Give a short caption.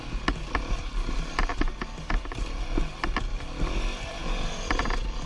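Dirt bike engine revving up and down, with many sharp knocks and clatter through it.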